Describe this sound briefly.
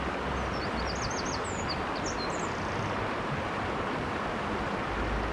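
River water running over rocks, a steady rush.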